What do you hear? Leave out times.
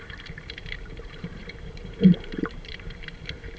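Underwater ambience heard through a submerged camera: a steady fine crackling and clicking with low rumbling surges of moving water.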